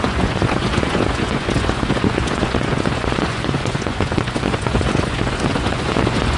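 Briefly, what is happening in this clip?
Steady rain falling, a dense, even patter of drops striking a surface.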